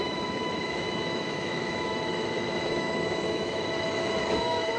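Cabin noise inside a military transport helicopter in flight: a steady roar of engines and rotors with a constant high whine.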